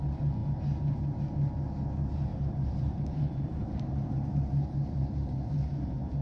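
Tram running along the track, heard from on board: a steady low rumble with a hum that pulses evenly several times a second.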